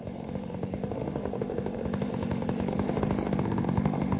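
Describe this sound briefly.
Stihl chainsaw cutting through a shagbark hickory trunk at full throttle.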